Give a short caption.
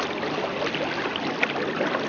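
Swift river water rushing steadily close to the microphone, with scattered small splashes and ticks.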